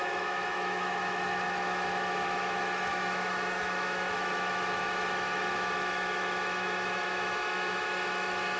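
Whistles and horns of many ride-on miniature locomotives, steam and diesel, all blowing together in one long, loud, steady chord, with a lower horn joining about half a second in.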